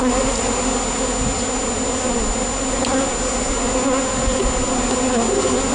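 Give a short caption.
Honeybee colony buzzing steadily over the open hive's frames, a dense continuous hum, with a few light clicks.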